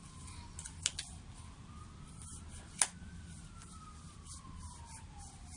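A faint siren wailing slowly up and down, with two sharp clicks, one about a second in and a louder one about two and a half seconds in.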